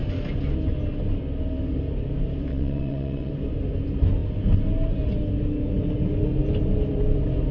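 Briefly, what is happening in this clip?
Volvo 140BL tracked excavator heard from inside its cab: the diesel engine runs steadily under load while the hydraulics work the arm. The bucket digs through the wreckage of a wooden barn, with sharp cracks and knocks of breaking timber.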